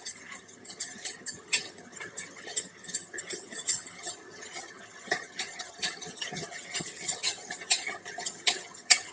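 A spoon stirring thick gram-flour and curd batter in a stainless steel bowl, with quick irregular clinks and scrapes of the spoon against the bowl several times a second.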